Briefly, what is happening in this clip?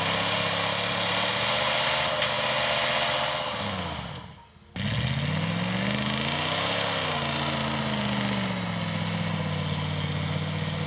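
Jeep Grand Cherokee engine revving up and down under load as it pushes through deep snow.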